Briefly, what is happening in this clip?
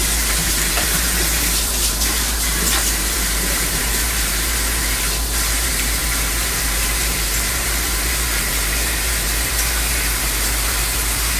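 Kitchen faucet running steadily into the sink while hands are washed under it.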